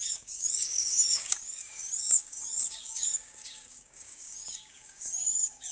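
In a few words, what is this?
bird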